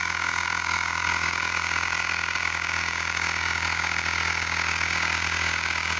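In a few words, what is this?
air compressor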